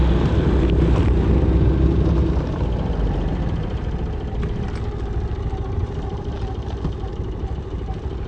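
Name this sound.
motorcycle engine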